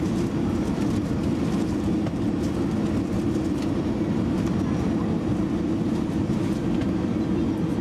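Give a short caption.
Steady low rumble of jet engine and airflow noise inside the cabin of an Airbus A320 airliner on final approach, with a few faint clicks here and there.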